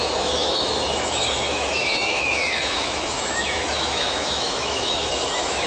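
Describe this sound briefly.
Tropical nature ambience: a steady background hiss with many short bird calls and chirps scattered all through.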